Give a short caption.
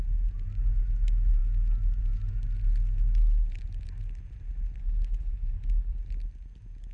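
Lifted Chevrolet Avalanche's V8 running through an aftermarket Dynomax Bullet exhaust while it ploughs through deep snow, with a heavy wind rumble on the outside-mounted camera and snow crunching under the tyres.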